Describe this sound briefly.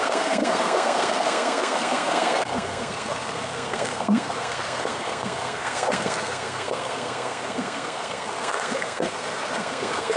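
Stream water flowing steadily, with occasional small splashes.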